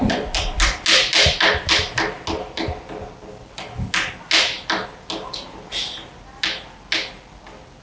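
Spinning prize wheel ticking as its rim pegs flick past the hanging pointer, the ticks quick at first and growing further apart as the wheel coasts down, the last one coming near the end.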